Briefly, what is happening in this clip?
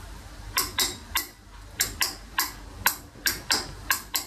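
Sharp metallic clicks and light taps of a hand tool and small steel parts being worked on a bearing housing.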